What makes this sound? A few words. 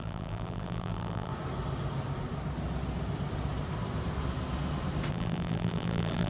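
passenger train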